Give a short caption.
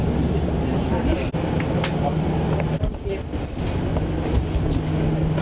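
Engine hum and road noise of a moving bus heard from inside the cabin.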